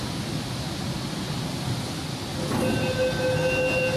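Inside a Kolkata East-West Metro car standing at the platform: a steady rushing noise, then a little over halfway through it gets louder and a steady buzzing tone starts and holds, with a sharp click near the end.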